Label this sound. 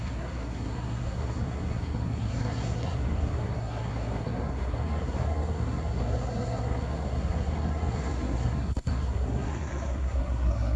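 diesel locomotive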